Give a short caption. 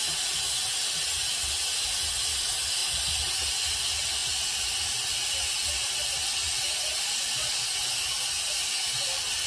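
Gas brazing torch flame hissing steadily while it heats the copper refrigerant pipe joints at a refrigerator compressor.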